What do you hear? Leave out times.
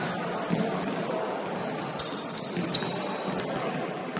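Basketball game on a hardwood gym floor: sneakers squeak in many short high chirps, with scattered sharp taps of a bouncing ball.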